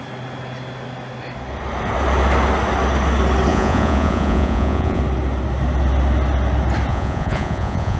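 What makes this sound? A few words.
diesel locomotive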